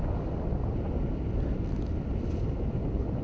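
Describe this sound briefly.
A steady low rumbling noise, like a drone or wind.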